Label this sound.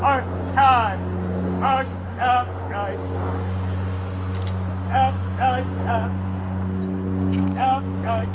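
voices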